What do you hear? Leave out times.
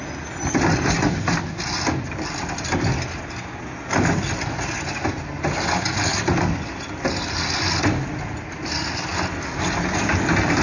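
Mack LEU garbage truck with a Heil front loader and Curotto Can arm stopping at a trash cart and emptying it.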